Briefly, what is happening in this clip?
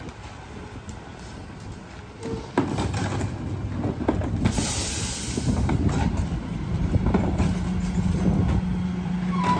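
Rear-loading garbage truck at a pickup stop.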